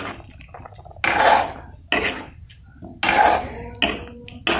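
A spatula stirring a thick eel-and-potato curry in a wok-style pan. There are about five irregular strokes, each a sudden scrape through the gravy against the pan that fades over about half a second.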